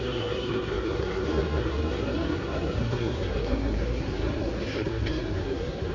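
Steady low rumble of street traffic, with a couple of faint clicks about four and a half seconds in.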